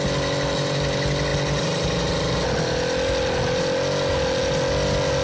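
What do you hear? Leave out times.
Two-stroke motorized-bicycle engine running steadily while the bike is ridden.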